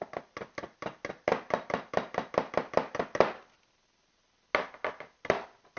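Wire whisk beating a thick, heavy pudding and cream cheese mixture in a plastic mixing bowl, knocking in quick strokes about five or six times a second. The strokes stop briefly just under four seconds in, then about six more follow.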